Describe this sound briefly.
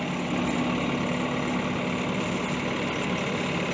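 An engine idling steadily with a constant, even hum, while a hose sprays water.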